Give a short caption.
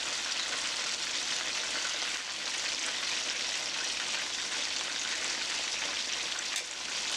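Chicken wings frying in a pan of hot oil: a steady, dense sizzle, with a couple of brief clicks.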